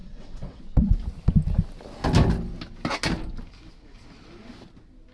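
Knocks and metallic rattling and scraping as luggage and the hinged berth lid over the metal under-berth storage box of a train compartment are handled: a few sharp knocks about a second in, then two louder scraping rattles.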